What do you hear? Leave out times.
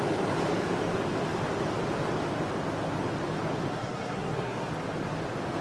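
Ocean surf after a storm, breaking and washing over rocks: a steady rush that swells as each wave comes in and eases between them.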